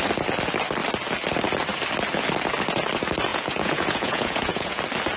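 Rain falling on a tent, heard from inside: many small drops strike the fabric in quick, irregular succession.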